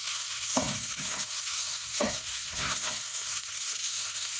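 Fried rice with peas sizzling in a hot oiled stone-coated pan while a wooden spatula stirs and scrapes through it, a few strokes standing out over the steady sizzle.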